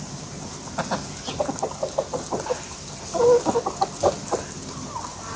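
Chickens pecking at feed on dry ground, a faint run of quick, irregular taps, with a short soft cluck about three seconds in.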